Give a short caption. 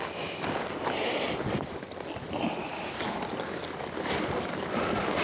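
Wind buffeting the microphone.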